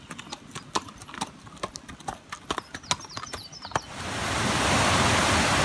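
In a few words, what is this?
horse hooves, waterfall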